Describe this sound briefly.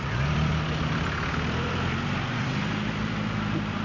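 Tractor engine running.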